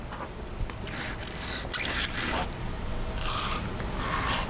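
Fillet knife slicing and scraping between the thick skin and the flesh of a permit fillet on a plastic cutting board. The strokes are short and irregular, with a few sharp clicks, over a low steady background rumble.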